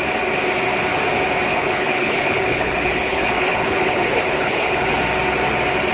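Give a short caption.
Steady machine noise of sawmill machinery running: an even hiss with a faint steady hum through it.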